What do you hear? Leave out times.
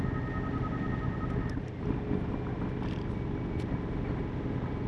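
CAT D6 bulldozer's diesel engine and drivetrain running steadily while the dozer works, heard from inside the cab.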